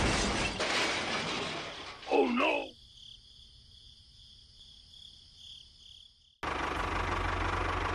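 Toy train running into a sand mound, a loud rush of noise that fades over about two seconds, followed by a short wavering voice-like cry. About six and a half seconds in, a small toy motor starts abruptly and runs with a steady hum.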